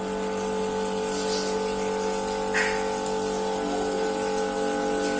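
Small electric water pump running with a steady hum of several held tones, over flowing water.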